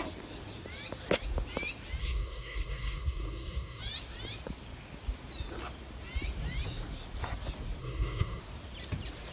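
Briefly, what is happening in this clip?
Steady, high-pitched insect chorus, cricket-like, with a few sharp clicks.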